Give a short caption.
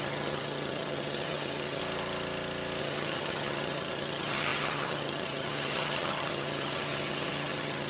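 Pressure washer running steadily.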